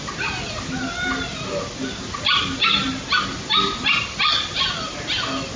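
Dog vocalizing thinly: soft rising and falling whines, then a quick run of about eight short, high yips lasting about three seconds.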